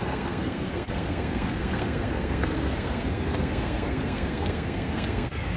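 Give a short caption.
Steady rush of fast, high water pouring over a dam spillway and running over rocks; the rush changes abruptly in tone a few times.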